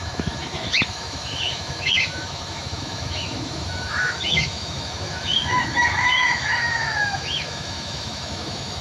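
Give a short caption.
Chickens clucking and chirping in scattered short calls.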